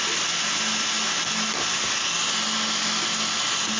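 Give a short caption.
Steady hiss and low hum of a quiet room picked up by a desk microphone, with a faint steady high tone.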